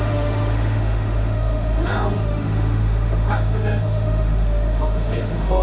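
HD12 twin-drum ride-on roller's diesel engine running with a steady low drone as the roller drives over the rubble base, compacting it.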